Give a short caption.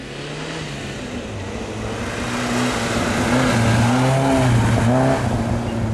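Historic rally car engines.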